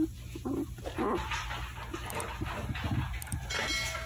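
A newborn German shepherd puppy, five days old, giving short squeaks and grunts, several in the first second and a half, the loudest a rising squeak about a second in. A steady low hum runs underneath, and there is a click near the end.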